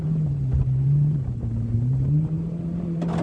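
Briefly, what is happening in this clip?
40 Mercury outboard jet running under way. Its pitch falls and climbs again several times as the throttle is eased off and reopened.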